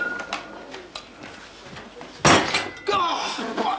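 A glass wine bottle clinks as it is set down on a table, with a brief ringing note. About two and a half seconds in comes a louder knock, followed by voices.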